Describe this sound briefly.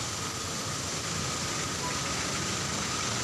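Heavy rain on a busy street, a steady unbroken noise, with the engines of buses and other traffic running close by.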